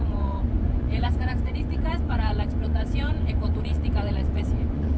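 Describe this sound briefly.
Steady low road rumble inside a moving vehicle's cabin, with a woman talking over it throughout.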